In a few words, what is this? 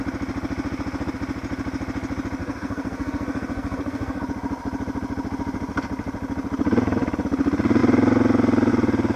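motorcycle engine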